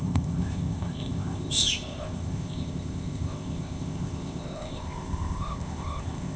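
Scattered faint, short high chirps and squeaks from small animals, with one louder shrill squeal about one and a half seconds in, over a steady low rumble.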